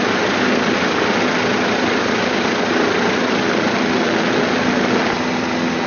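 Steady engine drone with a constant low hum, dropping slightly in level near the end.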